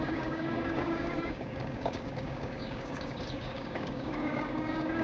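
E-bike's electric drive motor whining at one steady pitch in two spells of about two seconds, at the start and again from about four seconds in, over rolling tyre noise on a dirt trail with scattered light knocks and rattles from the bike.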